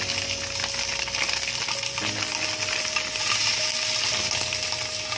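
Sei sapi (Kupang-style smoked beef) frying in hot oil in a wok: a steady sizzle with fine crackling.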